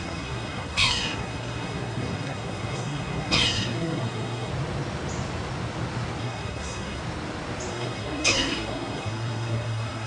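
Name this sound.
sapsucker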